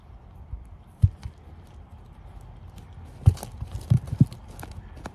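A hand digging and rummaging through loose potting soil in a fabric grow bag, with soft rustling and four dull thumps, one about a second in and three close together around three and a half to four and a half seconds in.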